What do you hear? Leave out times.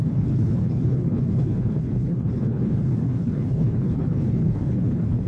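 Boeing 737-800's CFM56-7B jet engines at takeoff thrust, heard inside the cabin from a seat over the wing: a loud, steady low roar as the jet runs down the runway toward liftoff.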